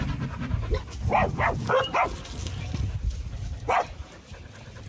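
A dog barking in short yips: one at the start, a quick run of four about one to two seconds in, and one more about four seconds in.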